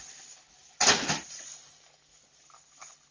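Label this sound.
wrapper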